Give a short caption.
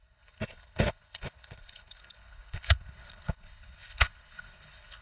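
Wet mud packed by hand into the gaps between the logs of a log cabin wall: faint squishing with three sharp slaps.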